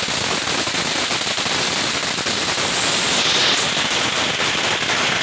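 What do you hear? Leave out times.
A long string of firecrackers going off in a dense, rapid crackle of bangs.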